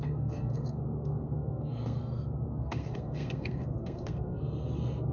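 Chicken drumsticks being set on metal grill grates: a few light clicks and two short scrapes, about one and a half and four and a half seconds in, over a steady low hum.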